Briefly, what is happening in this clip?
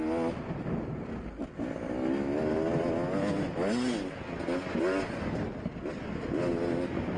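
Beta 250RR two-stroke dirt bike engine, ridden on the trail, revving up and down over and over as the throttle is worked. It gives short rising surges with drops in pitch between them.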